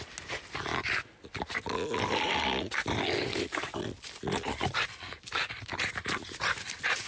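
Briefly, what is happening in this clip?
Small black French bulldog growling during play with a stick.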